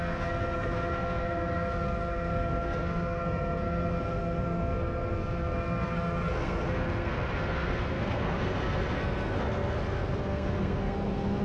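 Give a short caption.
IAME KA100 two-stroke kart engine running on track.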